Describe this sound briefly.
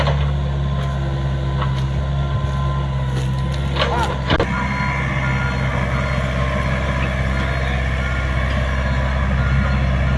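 Komatsu PC45MR mini excavator's diesel engine running steadily while it digs.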